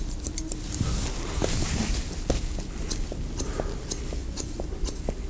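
Dark Stag DS+ 6-inch offset barber scissors cutting short hair scissor-over-comb at the nape: a steady run of faint, crisp snips, a few each second.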